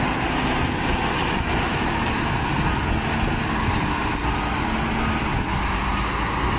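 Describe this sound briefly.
Heavy dump truck's diesel engine running steadily.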